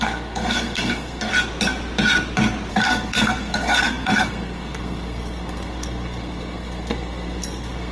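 Steel spoon scraping and clinking against a non-stick frying pan while stirring mustard seeds in hot oil, about three strokes a second. The stirring stops about four and a half seconds in, leaving a faint steady background.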